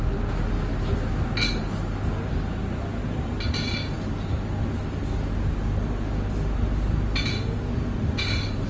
audresseles, boulangerie
morgens, in der örtlichen bäckerei, stimmen, hintergrundsmusik und die brotmaschine
fieldrecordings international:
social ambiences, topographic fieldrecordings
marktplatz, boulangerie